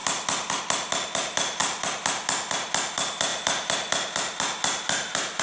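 Steel hammer beating on a steel grommet-setting punch and anvil in a fast, even rhythm of about four blows a second, each with a bright metallic ring, stopping just before the end. The blows are rolling a sail grommet's collar down, which she calls harder near the bottom as the roll gets thicker.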